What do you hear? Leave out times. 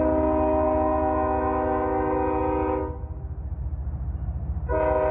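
Ferromex diesel locomotive's multi-tone air horn sounding a series of long blasts for a grade crossing.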